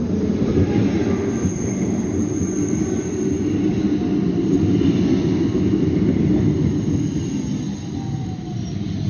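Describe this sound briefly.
Porto Metro CRRC light-rail tram passing.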